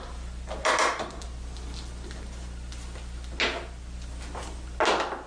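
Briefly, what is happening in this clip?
Metal bar clamps clattering and clicking against each other and the plywood as they are set and tightened, in irregular bunches of knocks with quiet gaps between. A steady low hum runs underneath.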